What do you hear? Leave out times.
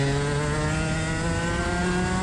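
Rotax Max 125cc single-cylinder two-stroke kart engine under racing load, heard onboard: the pitch climbs out of a corner, holds high along a straight.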